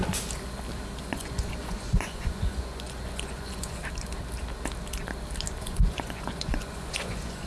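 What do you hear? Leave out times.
Yorkie puppy chewing ground raw meat from a plastic dish right next to the microphone: irregular small clicks and smacks, with louder knocks now and then.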